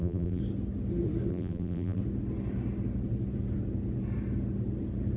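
Steady low hum of room tone, with a faint, brief murmur about half a second in and another past the middle.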